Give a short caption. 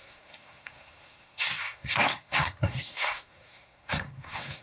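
Hands squeezing and pressing a soft orange slime, giving an irregular run of squelches and clicky pops.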